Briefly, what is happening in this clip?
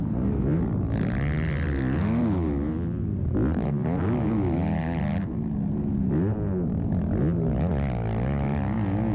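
Honda CRF250R motocross bike's single-cylinder four-stroke engine ridden hard, revving up and dropping off again and again as the rider works the throttle and gears over jumps and ruts.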